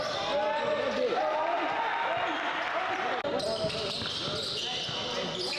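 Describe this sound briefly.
Basketball game sound in a gym: overlapping, unintelligible voices of players and spectators, with the ball bouncing on the hardwood court.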